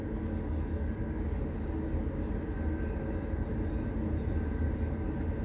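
Ceramic clay 3D printer running as it prints: a steady low machine hum with faint steady high tones over it.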